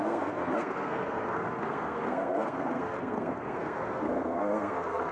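Dirt bike engine revving up and down over and over during off-road race riding, over a steady rush of noise.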